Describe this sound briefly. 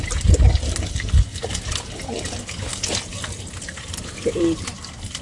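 Cooking over an open wood fire: scattered small crackles and clicks from the fire and from a small pan being worked at the flames.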